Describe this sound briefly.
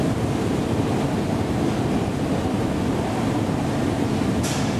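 ASEA-Graham escalator with its original steps running, a steady low rumble from the moving steps and drive.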